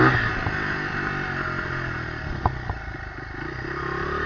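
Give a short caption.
Dirt bike engine riding a trail, revving up and easing off repeatedly as the throttle opens and closes, with scattered knocks and rattles.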